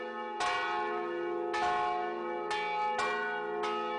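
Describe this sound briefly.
Restored old church bells, hung on wheels in a steel frame, ringing continuously.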